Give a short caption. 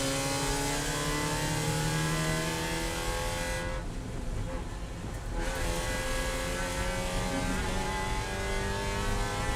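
Spec Miata's four-cylinder race engine heard from inside the cockpit at racing speed, its note climbing steadily as the revs rise.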